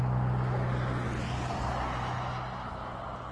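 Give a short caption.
Road traffic on a wet road.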